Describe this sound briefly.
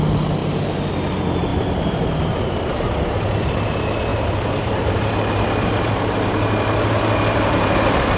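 American long-nose diesel semi-truck approaching and driving past.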